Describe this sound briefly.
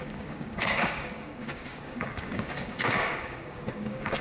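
Fingers pressing and poking into a thick block of glittery slime, making a scattering of sharp pops and clicks.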